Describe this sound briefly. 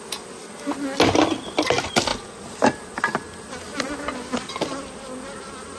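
Honeybees buzzing steadily over an open hive, broken by sharp wooden knocks and clicks as frames are set into the box and levered with a metal hive tool.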